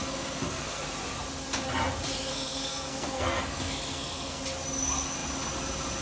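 Daewoo Puma 2500LM CNC turn-mill center running a test program: a steady machine hum with a few short clanks and rattles around the middle, and a thin high whine setting in near the end.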